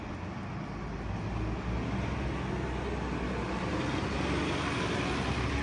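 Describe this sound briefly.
City bus pulling away from the curb and driving past close by, its engine and road noise getting louder as it accelerates.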